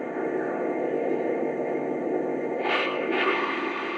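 A Lionel GP20 model diesel locomotive's onboard sound system playing its diesel engine running sound after start-up. About three seconds in, the locomotive's horn sounds and holds.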